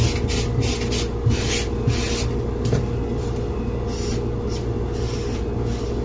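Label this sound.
charcoal drawing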